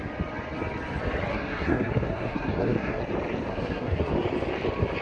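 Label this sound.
race car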